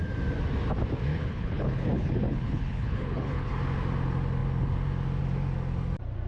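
Yamaha motorcycle engine running at low speed in traffic, with wind noise on the microphone. It settles into a steady low note as the bike slows, and the sound changes abruptly near the end.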